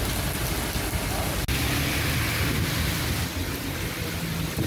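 Steady rain falling on a city road, with traffic rumbling and tyres hissing on the wet pavement. The sound cuts out for an instant a little over one and a half seconds in, then the rain carries on.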